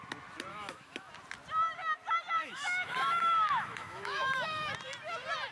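Field hockey sticks clacking against each other and striking the ball in a series of sharp knocks. High voices shout and call over them, loudest in one long drawn-out call about three seconds in.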